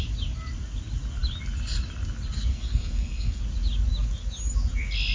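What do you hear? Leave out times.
Wild birds calling.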